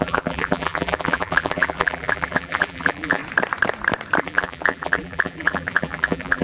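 A small group applauding with hand claps. One steady clapper stands out loudest at about five claps a second, over fainter, looser clapping from others.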